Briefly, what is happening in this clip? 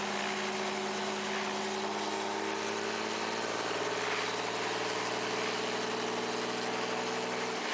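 Robinson R44 helicopter's piston engine idling with the main rotor turning slowly, a steady engine hum.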